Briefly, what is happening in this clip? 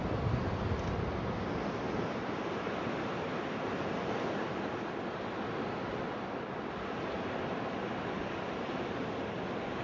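Steady wind noise on the microphone, an even rushing hiss.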